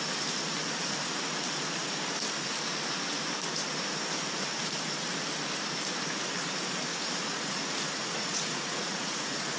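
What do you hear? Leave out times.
Steady outdoor background hiss with a steady high-pitched buzz over it, and a few faint clicks as small sticks are set upright against each other.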